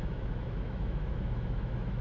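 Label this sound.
engine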